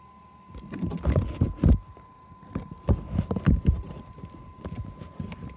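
Handling noise on a phone's microphone: a run of irregular muffled thumps and rubbing with a few sharp clicks, loudest about two seconds in and again near the middle, over a faint steady high whine.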